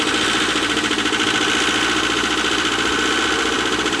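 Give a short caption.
Perkins diesel engine of a Wacker Neuson ST45 skid steer in runaway: it runs on out of control, at a steady pace with a steady whine, and will not shut off with the key.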